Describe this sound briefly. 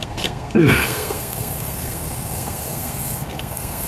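Air hissing steadily out of the nail puncture in a light-truck tire around the plug-insertion tool, a sign the puncture is still unsealed.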